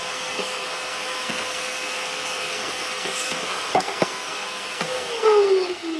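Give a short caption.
2B 18-litre wet and dry shop vacuum running steadily with its bare hose sucking up sawdust, with occasional clicks.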